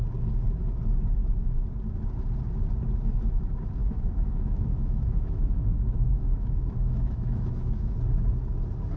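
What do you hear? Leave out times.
Volkswagen Golf GTI's turbocharged 2.0-litre four-cylinder running steadily.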